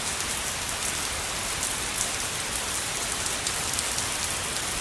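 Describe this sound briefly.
Steady rain falling, a dense patter of drops.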